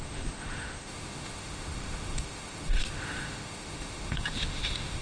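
Underwater sound from a Water Wolf camera on a fishing line: a faint hiss with a few sharp clicks and knocks as the rig moves through kelp. The loudest click comes about three seconds in, and a quick cluster of clicks follows a little after four seconds.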